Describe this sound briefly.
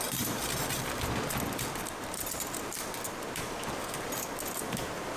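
Metal utensils clinking and scraping on a steel griddle over a steady sizzle.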